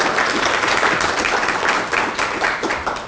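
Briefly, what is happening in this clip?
Audience applauding.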